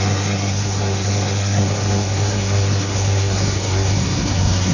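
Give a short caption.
Farm machine's engine running steadily with a low, even hum, its pitch shifting slightly a couple of times.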